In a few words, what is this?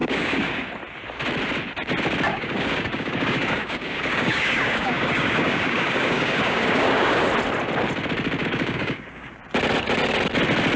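gunfire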